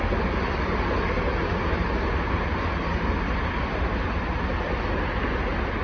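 Union Pacific weed sprayer train's RELCO-built locomotive running with a steady low rumble as the train rolls slowly away along the track.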